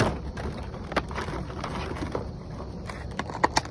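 Backyard chickens feeding on scattered strawberries and grain: a scatter of short, irregular pecking taps and clicks, a few sharper ones near the end.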